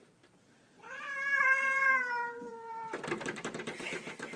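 A cat's long, drawn-out meow lasting about two seconds, falling slightly in pitch. Right after it, a rapid run of clicking or tapping begins.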